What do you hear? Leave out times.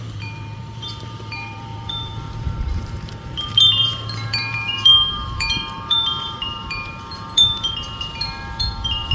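Wind chimes ringing in the breeze, struck irregularly many times with long overlapping tones.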